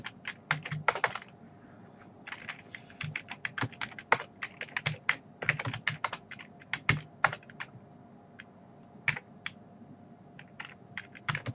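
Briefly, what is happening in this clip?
Typing on a Compaq desktop keyboard.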